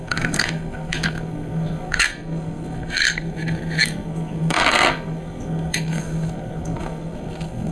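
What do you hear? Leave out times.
Scattered light metallic clicks and clinks from a Denix non-firing replica Volcanic repeating pistol, zinc alloy with a brass finish, being handled and turned in the hands.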